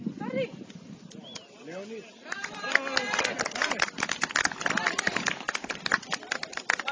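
Players' voices calling out on an open football pitch, a few single shouts at first. From about two and a half seconds in, many voices shout over one another at once, mixed with a rapid clatter of sharp clicks.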